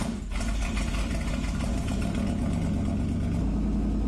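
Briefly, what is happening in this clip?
Car engine starting.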